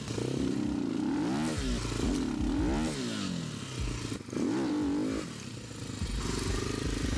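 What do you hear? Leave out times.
Sharmax RX300 enduro motorcycle's engine revving up and dropping back again and again, in repeated bursts, as the bike is worked to get it unstuck. The rear wheel is spinning in deep, heavy snow.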